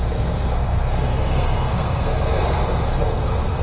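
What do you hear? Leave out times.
A car driving at a steady road speed: a continuous drone of engine and tyre noise.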